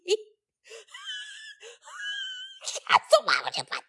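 A person's voice making two long, very high-pitched, wavering wailing sounds, then breaking back into speech or laughter near the end.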